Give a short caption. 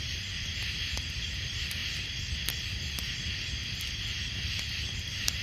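Night ambience: a steady insect chorus of the cricket kind over a low rumble, with scattered sharp clicks.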